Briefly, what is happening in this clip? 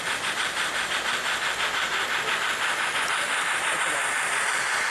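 Model steam locomotive and its passenger cars running along the track: a steady hiss with a rapid even pulse.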